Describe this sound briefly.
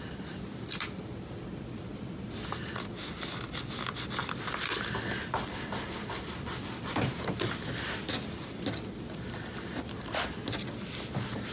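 Cardstock and vellum paper rustling and rubbing as a kraft paper tag's flap is folded over and creased down by hand.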